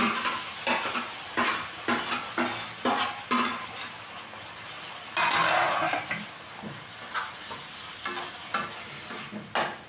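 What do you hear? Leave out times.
Perforated metal spatula scraping and stirring in a kadai as chopped tomatoes and coriander go into hot oil tempering, with a light sizzle.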